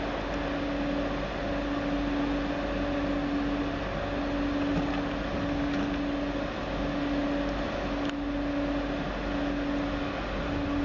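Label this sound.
train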